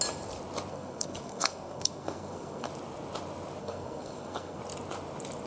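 A person biting and chewing crunchy food with their mouth close to a clip-on microphone. A run of sharp, crisp crunches comes in the first two seconds, then quieter chewing.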